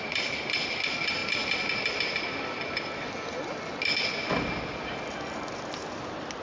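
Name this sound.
percussion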